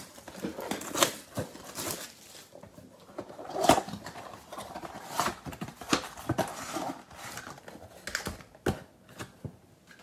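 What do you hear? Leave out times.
Trading-card packs and their cardboard mega box being torn open by hand: irregular crinkling and tearing of wrappers and card stock.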